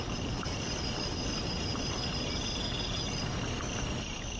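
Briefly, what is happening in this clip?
Trail-camera night ambience.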